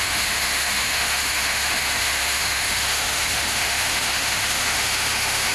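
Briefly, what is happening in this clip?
Vintage Red Wing marine inboard engine running steadily at an even speed.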